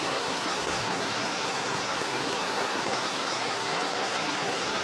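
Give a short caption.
Steady rain, an even hiss with no distinct drops, thunder or other sounds.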